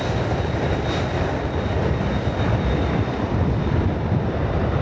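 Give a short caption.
McDonnell Douglas MD-11 freighter's three jet engines spooling up to takeoff power on the takeoff roll.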